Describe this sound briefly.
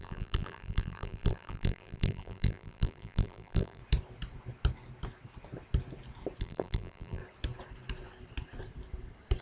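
Stylus pen tapping and stroking on the touchscreen of an HP TouchSmart tm2 laptop while sketching.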